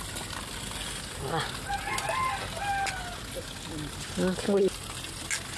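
A rooster crowing once, one drawn-out call about two seconds in. A man's voice saying "hello" in Thai is the loudest sound, near the end.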